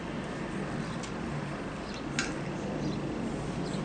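Wind rumbling on the microphone outdoors, with a couple of faint clicks as the lid of a small glass jar is twisted open.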